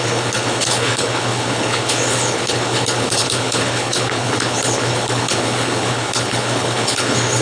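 Samsung Galaxy Note's S Pen stylus tapping and sliding on the phone's glass screen while handwriting: a string of light, sharp, irregular clicks as the hard nib touches down for each stroke, with a few faint squeaky glides of the tip along the glass.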